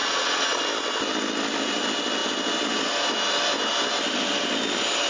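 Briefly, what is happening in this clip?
Handheld electric mixer running steadily, its wire beaters whipping egg whites in a stainless steel bowl toward a foamy meringue.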